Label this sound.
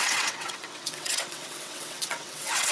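small engine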